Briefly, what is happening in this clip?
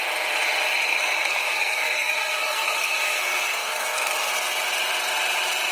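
Plastic pelletizer running: its ribbed roller and cutter turn with a steady high whine over a continuous rasping noise as plastic is chopped into pellets.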